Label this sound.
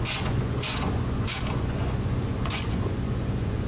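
ratchet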